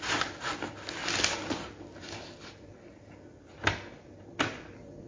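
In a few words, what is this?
paper rustling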